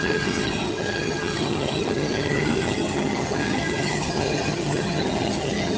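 Freight train's tank cars and covered hoppers rolling past close by: a steady rumble of steel wheels on rail, with short high-pitched wheel squeals coming and going.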